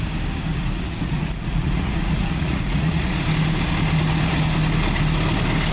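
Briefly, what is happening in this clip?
Diesel-electric locomotive engine running as the train approaches, a steady low hum that grows gradually louder as it nears.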